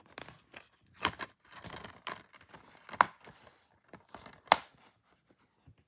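Plastic DVD case being handled and snapped shut: rustling broken by several sharp plastic clicks, the loudest about three and four and a half seconds in.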